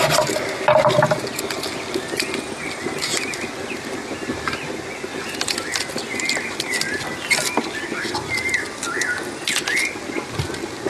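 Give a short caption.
Kitchen knife slicing through pitahaya flowers and tapping on a wooden cutting board: scattered soft clicks. Birds chirp faintly on and off.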